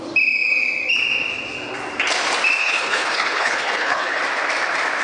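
A referee's whistle sounds in two long, steady blasts, the second a little higher, calling for the judges' flag decision. Applause from the audience then starts about two seconds in and carries on, with one more short whistle tone through it.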